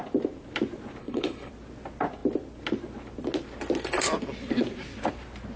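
Footsteps on a hard floor: a series of short knocks, roughly one and a half a second, that thin out near the end.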